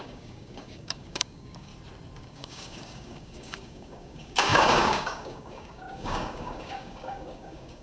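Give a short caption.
Dover hydraulic elevator at its ground-floor stop.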